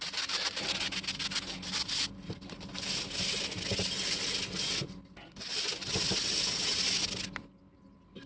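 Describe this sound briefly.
Wood rasp filing a hardwood handle: quick rasping strokes in several bouts separated by short pauses, with a couple of sharp knocks.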